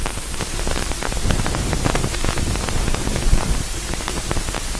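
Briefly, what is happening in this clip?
Vinyl surface noise from a stylus tracking the silent groove between tracks of a 12-inch record: a soft hiss with scattered crackles and pops, and a low steady hum underneath.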